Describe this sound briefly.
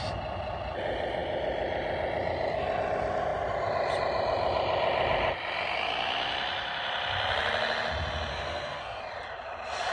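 Radio-controlled model New Holland tractor driving.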